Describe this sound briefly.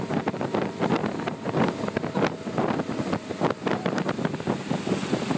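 Towing motorboat's engine running steadily at speed, holding an even pitch, with wind buffeting the microphone and the wake's water rushing behind the boat.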